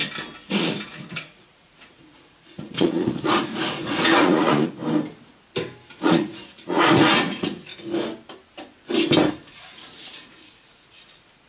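Rusted, holed Austrian M17 steel helmet being handled and turned over on a wooden tabletop: irregular bursts of scraping and rubbing that die away in the last couple of seconds.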